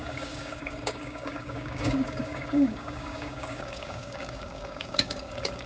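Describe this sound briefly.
Tofu noodles being stirred with wooden chopsticks in a pot of simmering gochujang stew: wet stirring with scattered light knocks against the pot, over a steady hum.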